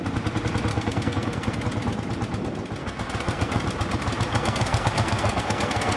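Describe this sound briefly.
Vintage farm tractor engines driving past one after another while climbing a slope, each running with a fast, even exhaust beat that swells as a tractor passes close.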